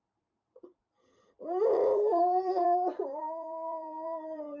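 A woman's long, wordless moan of despair, starting about one and a half seconds in, loudest at first, wavering briefly around three seconds in and then held steady, sinking slightly before it stops.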